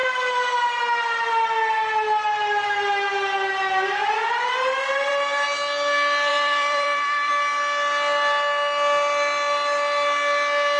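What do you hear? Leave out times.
A fire siren wailing.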